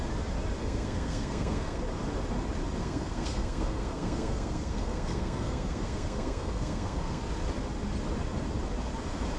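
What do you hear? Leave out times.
Electric commuter train running, heard from on board: a steady rumble of wheels on the rails.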